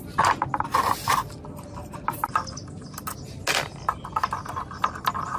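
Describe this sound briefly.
Irregular metallic clinks, taps and scrapes of bolts, a steel bracket and hand tools on a small four-stroke engine being taken apart; a few of the clinks ring briefly.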